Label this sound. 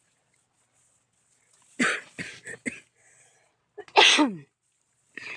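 cough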